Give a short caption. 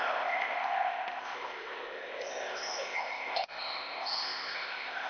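Basketball game in a gym: a ball bouncing on the court and several short, high sneaker squeaks on the floor, over continuous echoing chatter from players and spectators in the hall.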